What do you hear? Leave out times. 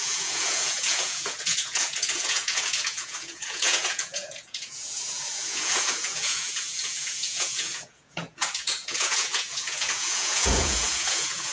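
Electric iron gliding back and forth over embroidered cloth: a swishing, hissing rub that comes in sweeps.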